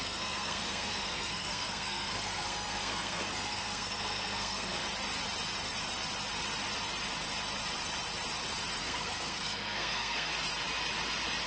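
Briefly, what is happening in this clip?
Large sawmill bandsaw running steadily as its blade rips lengthwise through a five-metre keruing log.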